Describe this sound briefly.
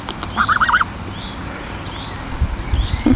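Domestic goose giving two short, rapid warbling trills.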